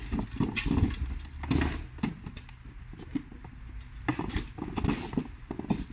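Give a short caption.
Wooden practice spears clacking against each other and against wooden shields in sparring, a long run of sharp, irregular knocks.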